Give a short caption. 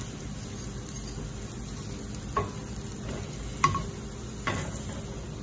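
Lion's mane mushrooms sizzling in butter and oil in a nonstick frying pan, a steady frying hiss. A spatula knocks and scrapes against the pan now and then, giving short sharp clicks at irregular times.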